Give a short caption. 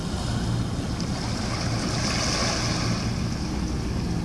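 Small waves washing against a rocky shore.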